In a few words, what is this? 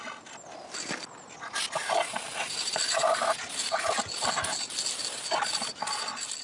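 spray can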